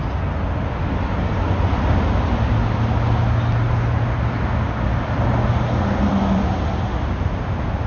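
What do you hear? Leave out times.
Steady noise of road traffic.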